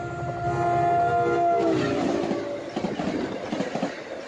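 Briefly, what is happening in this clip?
NJ Transit Atlantic City Line train's locomotive sounding its multi-tone horn.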